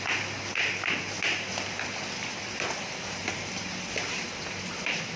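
Footsteps on a hard tile and stone floor, heard as about nine sharp, irregular clicks and slaps over a low hum of room tone. The loudest steps come a little after half a second in.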